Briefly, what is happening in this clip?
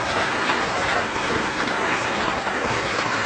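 Theatre audience applauding steadily, a dense even patter of many hands clapping in response to a punchline.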